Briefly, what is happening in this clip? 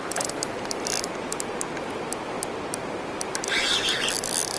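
Spinning reel being cranked to retrieve a cast spinner, in four short spells of winding with scattered ticking, over the steady rush of a shallow river.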